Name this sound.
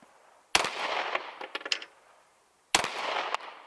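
pistol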